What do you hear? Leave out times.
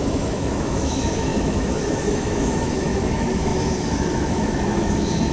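SMRT Kawasaki C151 metro train pulling into the station past the platform screen doors: a steady rumble with a thin, steady whine and scattered brief high squeals from the wheels.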